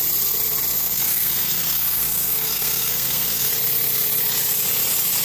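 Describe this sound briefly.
Pressure washer engine running steadily, with the constant spray hiss of a rotary surface cleaner's jets on concrete.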